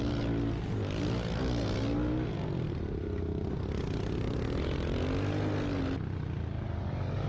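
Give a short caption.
Pit bike engines revving hard, their pitch rising and falling again and again as the throttle is opened and closed.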